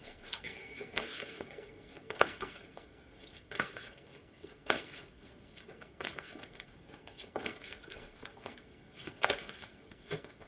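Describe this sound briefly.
Tarot cards being handled, shuffled and drawn: irregular soft snaps, flicks and rustles of card stock, about a dozen sharp clicks scattered unevenly.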